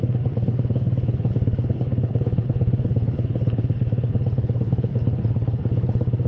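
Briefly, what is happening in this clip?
Pit bike engines running at a steady, even pitch.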